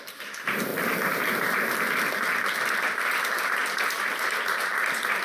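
Audience applauding. A few scattered claps come about a third of half a second in and swell into full, steady applause about half a second in.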